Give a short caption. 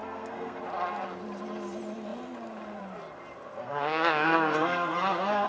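Rally car engine at high revs on a special stage, its pitch climbing and dropping through gear changes as it passes.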